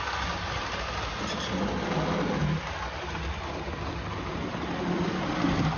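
HO-scale Bachmann 2-8-0 Consolidation model steam locomotive running along the layout track on a test run: a steady, even whir of its small electric motor and wheels on the rails.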